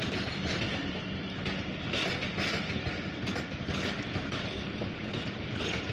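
Passenger coach wheels running over the rails as a long train passes: a steady rumble broken by repeated clickety-clack as the wheels cross rail joints.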